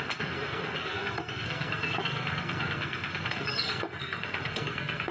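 Meat cleaver chopping pieces of a lamb's head on a wooden chopping block: about seven sharp knocks at uneven intervals. A steady engine-like drone runs underneath.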